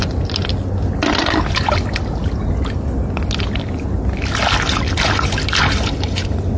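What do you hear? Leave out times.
Bare hands sloshing and splashing in shallow muddy water, scooping mud in irregular bursts.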